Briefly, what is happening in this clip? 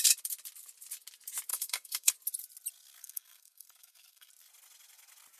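Paint roller working over drywall.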